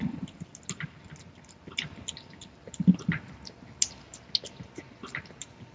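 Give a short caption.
A cat eating wet food from a metal bowl: faint, irregular wet chewing and licking clicks and smacks, a few of them louder.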